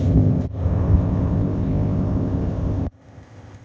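Steady low rumble of engine and road noise inside a moving coach bus. About three seconds in, it cuts abruptly to a much quieter steady hum carrying one faint steady tone.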